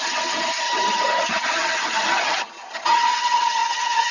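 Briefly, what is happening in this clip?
Band saw cutting a curved line through a wooden board, a steady rasping whine.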